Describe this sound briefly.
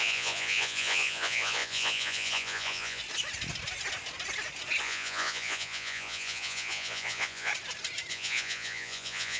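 Outdoor ambience of birds chirping and clicking continuously.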